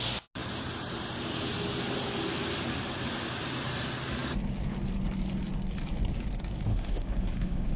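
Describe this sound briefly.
Rain falling, a steady hiss with spattering onto the ground and into puddles and muddy water, in several clips joined by abrupt cuts.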